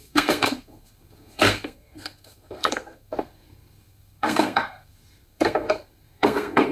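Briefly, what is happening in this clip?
A run of separate plastic clicks and knocks.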